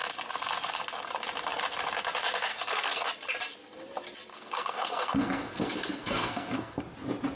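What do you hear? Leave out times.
Electric heater's plastic housing being taken apart by hand: a dense run of clicks, rattles and clatter as screws come out and the back cover is lifted off.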